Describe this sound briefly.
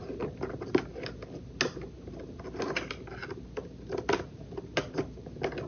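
Hands handling the parts of a wooden crane model kit, with irregular small clicks and taps of plastic spools, bolts and wood.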